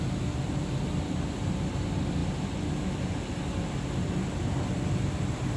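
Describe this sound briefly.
PURUI single-screw plastic recycling granulating line running, giving a steady machine drone with a constant low hum.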